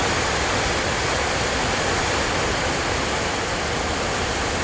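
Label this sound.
rushing noise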